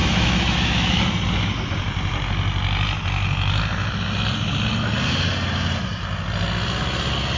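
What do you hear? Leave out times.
Hydrema 912 articulated dump truck's diesel engine running as the truck drives through snow.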